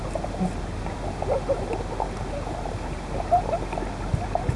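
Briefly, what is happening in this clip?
Swimming pool heard underwater: a steady muffled water wash with scattered short bubbly blips and clicks from people moving through the water.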